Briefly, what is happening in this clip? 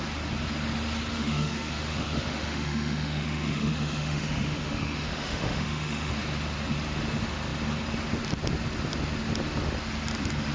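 Small motorboat's engine running steadily at an even pitch.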